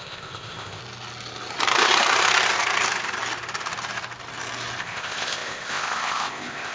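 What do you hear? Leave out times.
HO scale model train running on a small loop of track: the locomotive's electric motor and gears whirring, with the wheels clattering on the rails.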